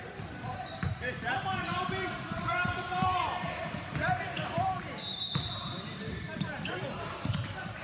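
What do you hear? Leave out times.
Game sounds of indoor basketball in a large gym: players' and spectators' voices calling out, a few sneaker squeaks on the hardwood, and the ball bouncing.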